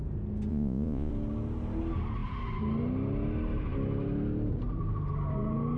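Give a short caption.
Stock S197 Ford Mustang GT's 4.6-litre three-valve V8 revving up and down through a drift run, heard from inside the cabin, with the tyres squealing.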